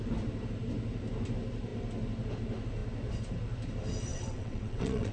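Diesel railcar running along the track, with a steady low engine and running drone and a few clicks from the wheels over rail joints. About three and a half seconds in comes a brief high wheel squeal.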